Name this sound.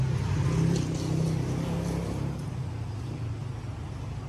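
traffic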